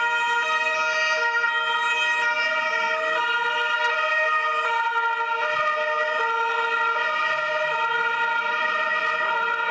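Vehicle horns sounding continuously in two steady, unwavering tones, held without a break.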